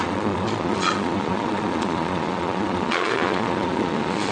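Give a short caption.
Steady engine and traffic noise from vehicles running on the street.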